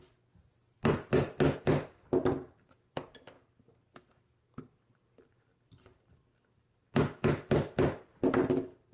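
Hammer striking a steel rivet setter to set rivets through leather on a small anvil plate: a quick run of about five sharp blows, a pause, then another run of about six blows for the next rivet.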